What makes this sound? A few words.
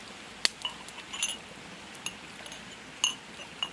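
cooking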